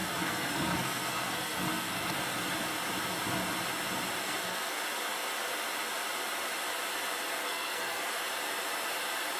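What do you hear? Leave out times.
Waste-oil burner under a converted gas water heater, blown by a hair dryer, dying out after its oil supply is shut off.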